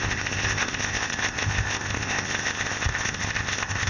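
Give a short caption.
Dual-shield flux-cored arc welding with .045 wire on a vertical-up joint: a steady crackling hiss from the arc as the bead is run.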